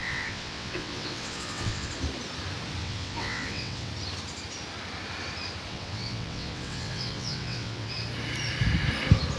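Crows cawing now and then, over faint small metal clicks of a screwdriver working at a motorcycle carburettor. A low hum runs through the middle, and one sharp click comes about nine seconds in.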